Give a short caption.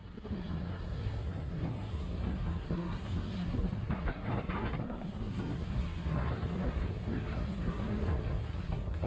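Outboard motor of a small boat running under way: a steady engine hum under heavy wind buffeting the microphone.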